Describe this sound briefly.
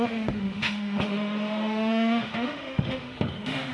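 Several rally cars, among them an Audi quattro and a Škoda Fabia WRC, going past hard one after another, engines revving up and dropping back through gear changes, with a few sharp cracks.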